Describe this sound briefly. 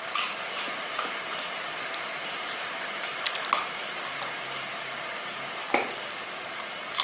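A dog chewing a raw carrot.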